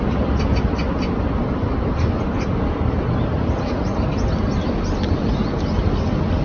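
Steady rushing of a rain-swollen city stream running high, a low rumbling wash with no break, with faint short high chirps scattered through it.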